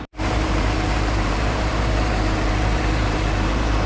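Pond aerator running: a steady motor hum over churning, rushing water. The sound drops out for an instant shortly after the start.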